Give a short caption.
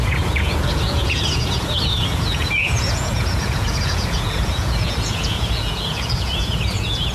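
Many songbirds singing at once in a morning chorus, with several rapid trills among the chirps and calls, over a steady low rumble.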